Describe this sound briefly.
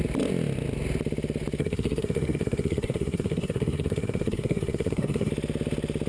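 Dirt bike engines running at low speed.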